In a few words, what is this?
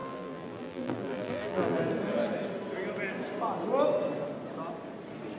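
voices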